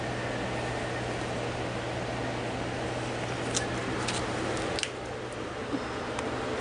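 Cloth dust bag handled and a few light clicks as it is fitted back over a table saw's dust port and clamped, the clicks falling between about three and a half and six seconds in. Under it a steady hum and hiss.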